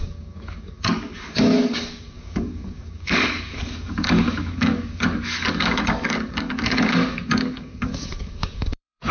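Hand ratchet and socket loosening the bolt that holds the back of a motorcycle's fuel tank: a run of irregular metallic clicks and knocks.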